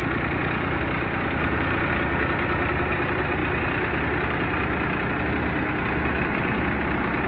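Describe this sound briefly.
Tractor-powered Mayur thresher running steadily while threshing isabgol (psyllium), a dense, even machine noise with the tractor engine's low, regular beat underneath. The tractor runs slowly and unstrained, under no real load.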